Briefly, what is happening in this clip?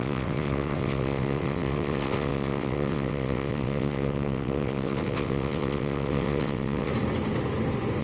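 Tractor diesel engine running steadily, working a belt-driven farm machine, with a steady low hum and a scattering of small clicks and rattles throughout.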